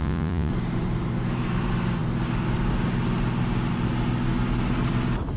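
Bus engine droning steadily at cruising speed under an even hiss of road noise, heard from inside the cabin. Near the end the sound cuts abruptly and the hiss drops away.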